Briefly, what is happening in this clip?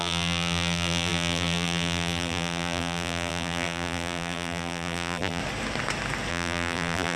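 Steady rain on a wet street.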